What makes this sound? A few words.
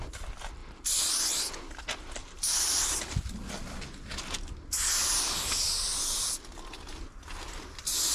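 spray can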